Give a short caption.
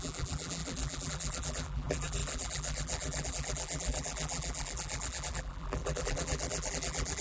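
Green colored pencil scratching on sketchbook paper in quick back-and-forth shading strokes, with several brief pauses.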